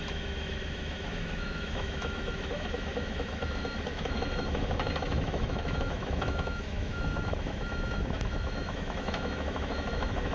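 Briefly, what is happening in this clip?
Komatsu PC55MR-3 midi excavator's diesel engine running under hydraulic load as the upper structure and boom swing, its note shifting with the work.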